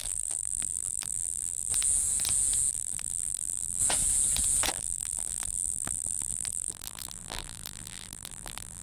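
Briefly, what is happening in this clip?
Split kindling crackling and popping as it catches and burns in a fire pit, many sharp snaps scattered throughout. Insects chirp steadily high over it for the first two-thirds.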